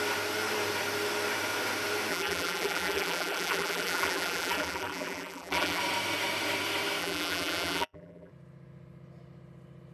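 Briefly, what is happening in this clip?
Semolina-coated surmai (kingfish) pieces shallow-frying in hot oil in a pan.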